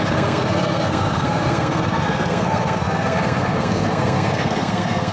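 Two small petrol-engined vibratory plate compactors running at full throttle, their plates pounding crushed rock into road potholes, a steady engine drone with a fast, even pulsing.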